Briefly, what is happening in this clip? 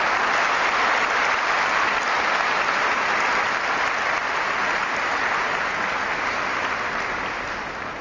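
Audience applauding in a large hall. A sudden sharp sound opens it.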